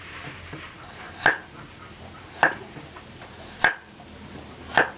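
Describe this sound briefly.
Cleaver blade knocking on a wooden chopping board as a root is cut.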